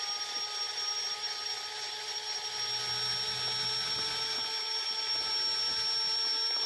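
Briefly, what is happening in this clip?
Steady whine of a small electric motor, several tones at once that creep slowly upward in pitch, with a few faint clicks and taps scattered through it.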